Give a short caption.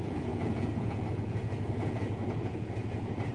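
EMD GT42AC diesel-electric locomotive approaching and passing.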